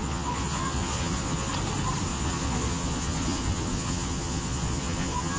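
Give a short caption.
Aloo pooris deep-frying in hot oil: a steady sizzle with scattered small pops and crackles.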